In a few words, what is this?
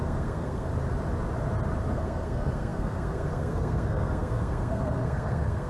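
ambient rumble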